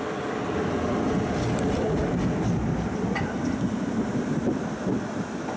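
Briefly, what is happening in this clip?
Tram running along its track, heard from on board.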